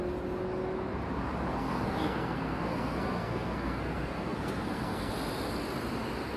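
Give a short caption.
Road traffic on a city street: steady noise of cars driving past.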